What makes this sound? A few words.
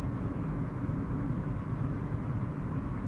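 car interior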